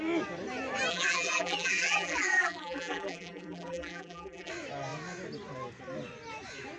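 Children's voices: high-pitched excited squeals and calls, loudest about one to two and a half seconds in, then quieter chatter.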